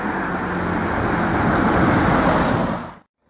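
A motor vehicle passing on the road, its tyre and engine noise growing louder to a peak about one and a half seconds in, then cut off suddenly near the end.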